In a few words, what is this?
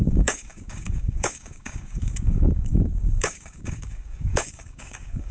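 pistol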